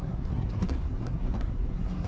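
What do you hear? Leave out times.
Steady low engine and road rumble heard from inside the cabin of a Suzuki Mehran on the move.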